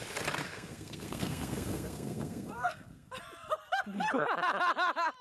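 A mass of snow sliding off a roof and landing with a rushing sound for about three seconds as a man comes down with it. Then a person laughing loudly in rapid bursts.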